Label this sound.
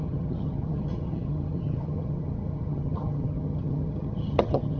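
background rumble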